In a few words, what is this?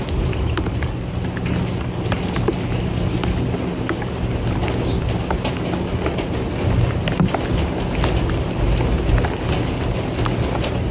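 rain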